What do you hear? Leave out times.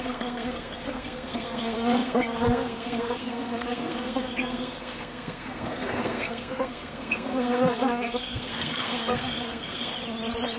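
Steady buzzing of many flying insects, with a few sharp clicks or knocks.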